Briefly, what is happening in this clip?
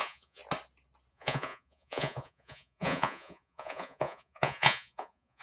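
Plastic shrink wrap being torn and crinkled off a trading-card box.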